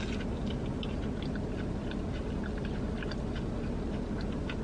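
A person chewing a mouthful of breaded chicken strip dipped in white gravy: a string of small, irregular mouth clicks and crackles.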